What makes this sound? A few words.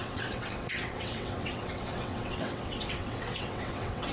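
communion cups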